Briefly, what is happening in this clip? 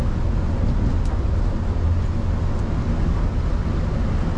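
Steady low drone of a Volvo B8R bus's rear-mounted six-cylinder diesel engine and road noise at cruising speed, heard from inside the cabin.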